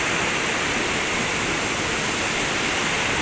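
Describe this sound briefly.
Steady outdoor ambient hiss.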